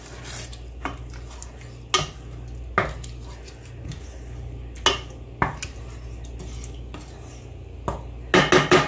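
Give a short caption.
Salsa sizzling in a hot saucepan while a wooden spoon stirs it and knocks against the pan.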